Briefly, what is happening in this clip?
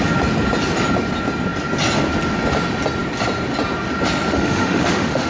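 Freight train of tank cars and covered hoppers rolling past, the wheels clicking over the rail joints at a regular beat. A steady high-pitched ring runs through the rumble.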